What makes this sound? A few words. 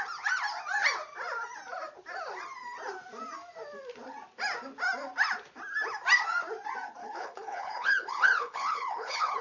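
puppies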